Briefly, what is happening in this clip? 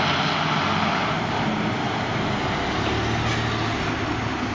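Diesel engine of a fire brigade aerial platform truck driving past and moving off down the street.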